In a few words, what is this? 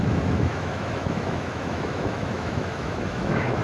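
wind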